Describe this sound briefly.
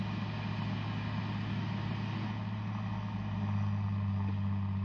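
Truck diesel engine running steadily with a low, even hum.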